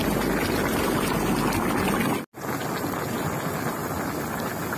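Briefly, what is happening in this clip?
Chicken and vegetables in woku spice broth simmering in a large wok, a steady bubbling.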